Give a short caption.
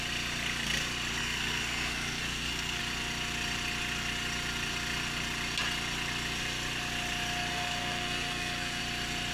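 Small gas engine of a hydraulic log splitter running steadily while its ram is worked.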